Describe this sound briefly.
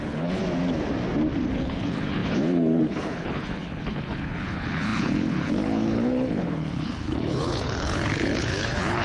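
Motocross dirt bike engine revving hard and backing off over and over as the bike is ridden around a dirt track.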